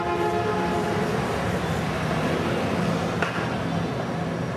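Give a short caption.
Busy street traffic: cars and motorbikes running.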